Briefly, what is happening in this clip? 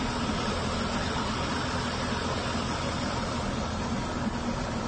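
Mercury 25 outboard motor running steadily in a test drum of water, with water splashing into the drum; the cooling-water stream jetting from the engine shows the freshly changed water pump impeller is pumping.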